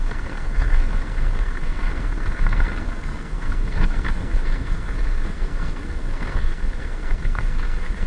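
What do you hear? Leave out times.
Wind rumbling on the microphone and tyres running on gravel as a mountain bike rolls fast downhill.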